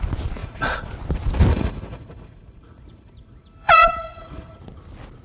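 A handheld air horn gives one short, loud blast about three and a half seconds in.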